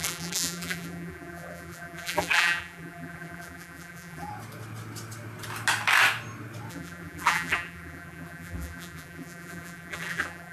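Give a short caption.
Scattered short rustles and clicks of hands and a tint brush working through hair.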